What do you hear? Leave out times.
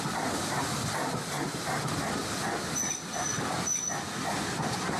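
Vintage railway coaches of a departing steam train rolling past at low speed, their wheels clattering over the rail joints in a quick, even rhythm.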